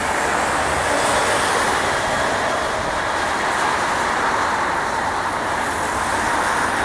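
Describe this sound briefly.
Steady noise of road traffic, cars and a bus passing on a busy road, with no single vehicle standing out.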